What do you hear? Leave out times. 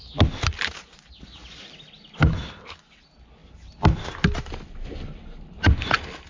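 Brades Tasmanian pattern axe chopping into a log.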